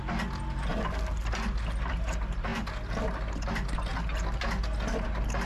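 Old desi copy of a Ruston stationary engine being hand-cranked by several men, turning over with a steady run of mechanical clicks, about two or three a second, over a low hum.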